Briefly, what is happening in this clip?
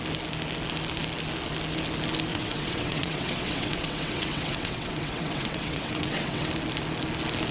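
Stick-welding arc from a stud pull electrode running steadily without a break, with a low steady hum underneath, as weld is built up inside a nut to join it to a broken stud.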